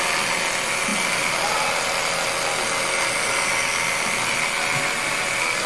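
Electric toothbrush running on its high setting while brushing teeth, a steady, even high buzz.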